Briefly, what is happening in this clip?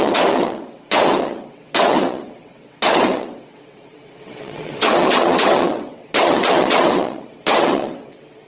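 Taurus 692 revolver firing strings of shots, roughly fifteen in all in three quick runs with short pauses between. Each shot sharp and echoing in an indoor range.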